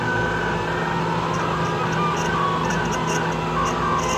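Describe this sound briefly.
Delta 3D printer printing: its stepper motors whine in tones that step and glide up and down as the arms move the print head, over a steady hum.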